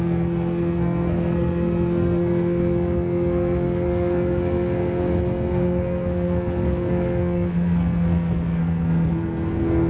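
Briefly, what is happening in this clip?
Cabin sound of a 2018 Honda Accord's turbocharged 1.5-litre four-cylinder engine pulling under hard acceleration at high highway speed.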